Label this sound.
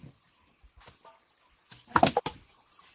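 chopping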